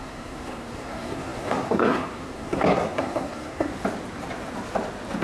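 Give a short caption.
Cardboard jigsaw puzzle pieces being handled and pressed into a tray puzzle on a table, giving scattered light knocks and clicks.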